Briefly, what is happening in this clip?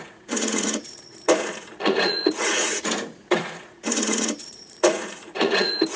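Coins clinking and a cash register clanking.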